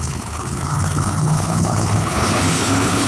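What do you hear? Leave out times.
Monster truck engine revving hard as the truck accelerates across the dirt arena.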